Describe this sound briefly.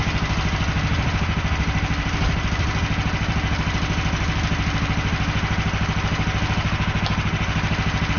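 Small gas engine of a Woodland Mills portable bandsaw mill running steadily.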